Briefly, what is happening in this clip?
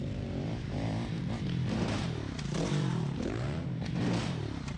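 Motocross dirt bike engine revving up and down over and over, its pitch rising and falling as the bike is ridden around the track.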